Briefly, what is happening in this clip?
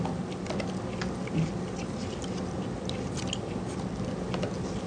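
Wooden craft stick stirring dye solution in a plastic cup: faint, scattered clicks and scrapes of the stick against the cup wall.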